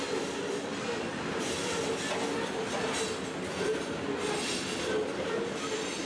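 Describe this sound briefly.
Loaded coal hopper cars of a freight train rolling past close by: a steady rumble of steel wheels on the rails, with a high squeal from the wheels.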